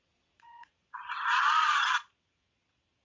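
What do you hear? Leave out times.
Keypad tones of a Range Rover mini Chinese mobile phone (model 88888).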